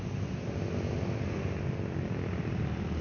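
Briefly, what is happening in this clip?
A motor engine drone that grows steadily louder, with a low rumble and a faint steady hum in it.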